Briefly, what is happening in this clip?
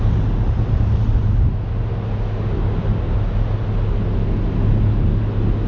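A 2018 Nissan Armada's road and engine noise as the SUV rolls along and slows to a stop in traffic.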